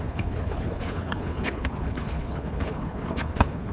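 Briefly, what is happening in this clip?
A football being passed back and forth with two-touch play.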